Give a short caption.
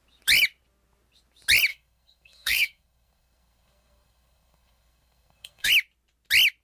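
Cockatiel calling at its reflection in a mirror.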